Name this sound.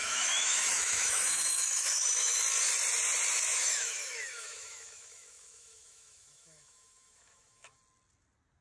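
miter saw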